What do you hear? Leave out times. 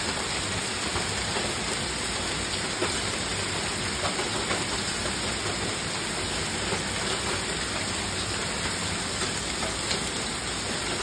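Hailstorm.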